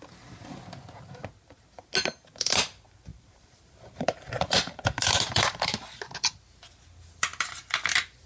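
A plastic tub of vegetable-oil spread being handled and its snap-on lid worked off: several clusters of sharp plastic clicks and crinkles.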